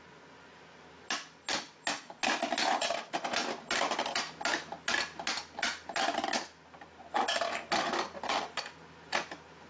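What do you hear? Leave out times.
A plastic toy hammer banging on a plastic pound-a-ball toy: a few scattered hits.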